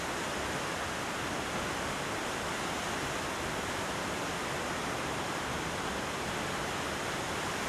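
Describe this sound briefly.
Huka Falls: a large volume of river water thundering over the falls and churning in the pool below, a steady, unbroken rush.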